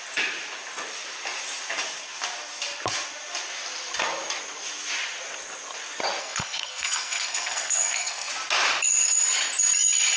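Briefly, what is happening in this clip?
Metal clinks and knocks as a portable spray canister and its lance are handled.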